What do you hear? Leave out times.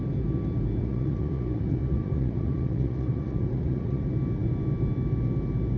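Jetliner cabin noise in flight, heard from a window seat: a steady roar of jet engines and airflow with a thin, steady whine above the low rumble.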